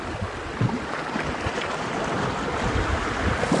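Sea washing against a rocky shore, a soft steady surf with some wind on the microphone.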